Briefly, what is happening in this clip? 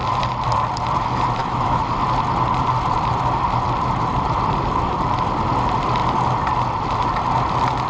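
Steady rush of wind and road noise on an action camera's microphone on a road bike ridden at speed.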